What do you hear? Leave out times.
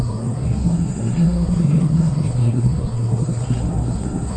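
Closed-face spincast fishing reel being cranked in a steady, rapid whirring tick as the line is wound in against a spinnerbait snagged in a tree.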